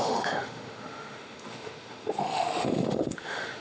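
Metal parts of a Model T brake drum and drive plate scraping and knocking as the assembly is set down onto a main shaft. There is a short scrape at the start, then a louder rough grating sound of about a second a little past halfway, and a few light clicks.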